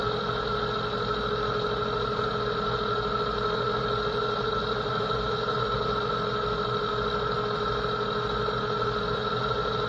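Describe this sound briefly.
Metal lathe running steadily under power feed while a WNMG trigon carbide insert takes a 15-thousandths turning cut on 12L14 steel: an even machine hum with a steady whine and no change in pitch.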